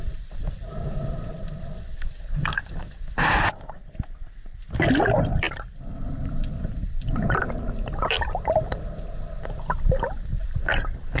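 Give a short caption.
Water heard through an underwater camera housing.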